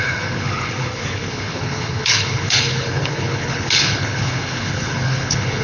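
Plastic wall switches on a modular switch-and-socket plate being flipped: two sharp clicks in quick succession about a third of the way in, a third a little past halfway, and a fainter one later, over a steady low hum.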